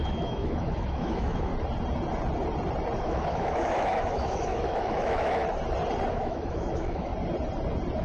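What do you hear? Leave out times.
Running noise of a Thunderbird limited express electric train at speed, heard inside the passenger car: a loud, steady rumble of wheels on rail.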